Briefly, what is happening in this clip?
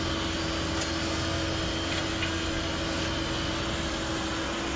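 Excavator's diesel engine and hydraulics running steadily while driving a hydraulic flail mower attachment.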